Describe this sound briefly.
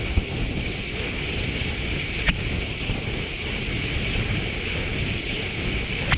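Steady wind rushing over the microphone of a road cyclist's action camera at about 36–39 km/h, over the hum of the bike rolling on asphalt.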